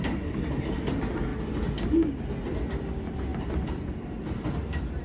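R143 subway train running on elevated track, heard from inside the car: a steady low rumble of wheels on rail with a quick run of clicks from the rail joints, as it enters a station.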